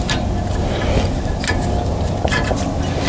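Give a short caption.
Scattered small clicks and taps as a generator carburetor and its gaskets are handled and fitted into place by gloved hands, over a low steady hum.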